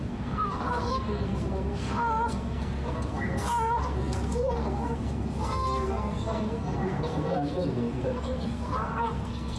Recording at a pond in a neighborhood park. The area is surrounded by traffic, which bleeds heavily into the recording. Birds are heard throughout. There were lots of geese, especially towards the end of the recording. There are frogs off to the right, but they're difficult to hear due to being masked by louder sounds. A group of people walked down to the gazebo next to the recorder around halfway through the session.
The recording audibly clipped a couple times when the geese started calling right in front of the recording rig. This was captured with a low cut in order to remove some of the traffic rumble.
[Tascam Dr-100mkiii & Primo EM-272 Omni mics]